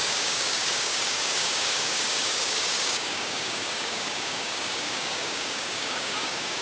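Steady rushing of water tumbling down a tiered waterfall cascade. A little over two and a half seconds in it drops slightly and turns less bright.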